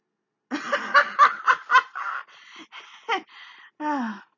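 A woman laughing: a burst of quick laughs starting about a second in, trailing off into softer breathy laughs, with a last falling one near the end.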